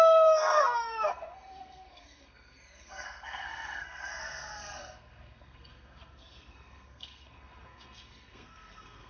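Rooster crowing: one long, loud crow that holds and then drops in pitch as it ends, about a second in. A fainter, similar call follows about three seconds in.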